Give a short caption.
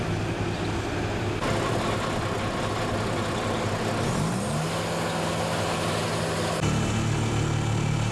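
Diesel engines of asphalt-paving machinery (dump truck, asphalt paver and tandem roller) running steadily and loud.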